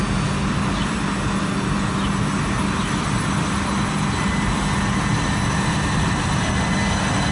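Southern multiple-unit passenger train approaching slowly along the platform. It gives a steady low hum that grows gradually louder, and a hiss comes in near the end.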